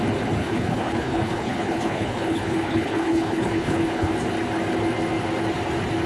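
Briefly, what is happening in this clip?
Metal lathe running and cutting a metal shaft held in its spinning chuck: a steady machine drone with a constant mid-pitched tone and a few light ticks.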